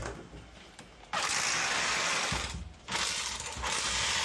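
Loud, harsh grinding from the long masonry drill bit working in the hole through the wall. It comes in two stretches of about a second and a half each, with a short break between, starting about a second in.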